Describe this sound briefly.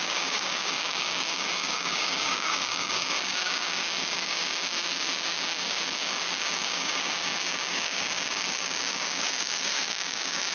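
MIG/MAG welding arc burning on steel pipe: a continuous, even noise with no breaks.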